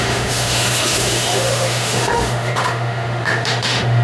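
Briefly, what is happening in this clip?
Water running and splashing in a bathroom sink as hands wash and rinse a face, with a few sharp knocks and clatters.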